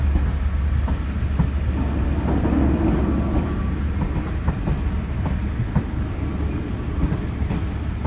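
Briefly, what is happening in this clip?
Taiwan Railway luggage and parcel train pulling out.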